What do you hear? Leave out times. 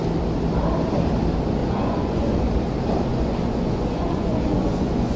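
Steady low hum and rumble of an electric commuter train standing at a station platform, with faint voices of people on the platform.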